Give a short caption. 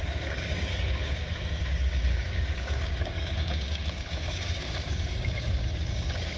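Soundtrack of an outdoor 3D projection-mapping show played over large speakers: a loud, deep, steady rumble with a noisy hiss above it and no clear tune.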